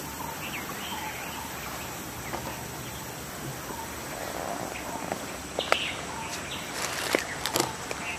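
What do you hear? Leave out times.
Outdoor ambience.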